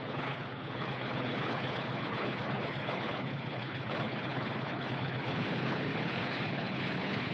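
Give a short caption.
Several motorcycle engines running together.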